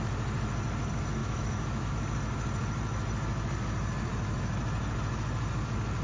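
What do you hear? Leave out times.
Tractor engine running steadily with an even low-pitched drone that holds the same pitch throughout.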